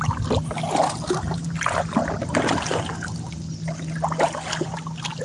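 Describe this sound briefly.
Small waves lapping and knocking against the hull of a plastic sit-on kayak.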